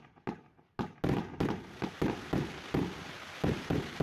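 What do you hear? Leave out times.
Fireworks display.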